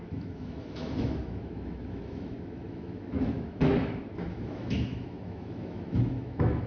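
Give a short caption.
Solid-wood kitchen cabinet drawers and hinged doors being pulled open and pushed shut, giving a series of wooden knocks and bumps.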